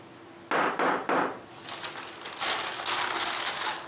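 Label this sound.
door knock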